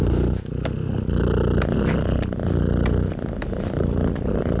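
A cat purring continuously, the purr swelling and easing about every second and a half.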